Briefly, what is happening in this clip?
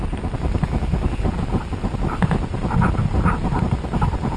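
Soft rustling and irregular light tapping from a hand-carried camera and the footsteps of the person carrying it.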